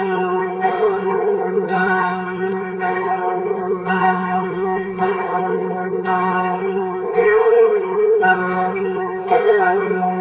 Church Kostel sc. Vojtecha, Prague - Church Bells at noon in Prague
Bells from the church at 12:00 on Sunday, recorded from the street.
Light wind sometimes.
Church Kostel sc. Vojtecha, Prague 1
Recorded by an ORTF setup Schoeps CCM4 x 2 on a Cinela Suspension + Windscreen
Sound Devices mixpre6 recorder
GPS: 50.078476 / 14.415440
Sound Ref: CZ-190303-002
Recorded during a residency at Agosto Foundation in March 2019